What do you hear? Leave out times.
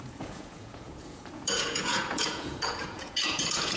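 Steel throwing knives being pulled out of log-round targets and clinking against one another in the hand.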